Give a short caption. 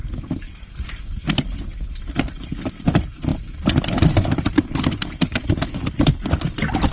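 Water splashing and sloshing in a bass boat's livewell as hands reach in and lift out a largemouth bass, with irregular sharp splashes and knocks over a low rumble.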